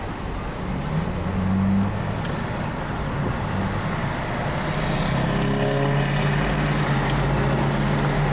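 2008 Hyundai Accent's 1.6-litre four-cylinder engine running as the car drives off, heard from inside the cabin. Its steady hum grows louder about five and a half seconds in.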